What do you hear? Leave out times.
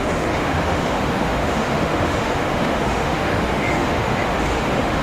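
Birds chirping.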